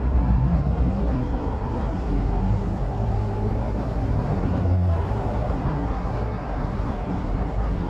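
Road traffic on a busy city avenue: a steady rush of cars driving past, with a low engine hum from a passing vehicle swelling about three and a half to four and a half seconds in.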